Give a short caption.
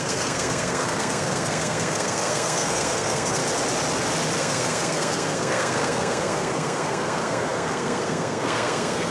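Several small winged sprint cars racing on a dirt oval, their engines running loud and continuous with no break, inside a covered arena.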